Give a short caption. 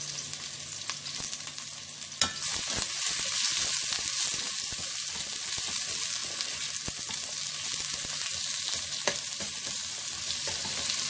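Sliced red onions sizzling in hot oil in a metal pot.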